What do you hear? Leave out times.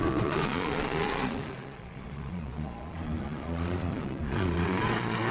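Grave Digger monster truck's supercharged V8 revving hard in surges.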